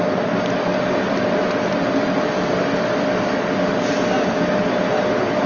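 Steady drone of running plant machinery with a faint steady hum-tone, plus a few soft clicks of operator-panel keys being pressed.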